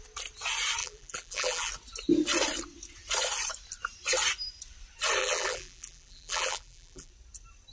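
Milk squirting by hand from a cow's teats into a plastic bucket: short hissing jets about once a second, fewer near the end.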